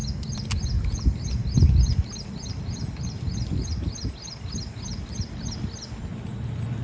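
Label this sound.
rumble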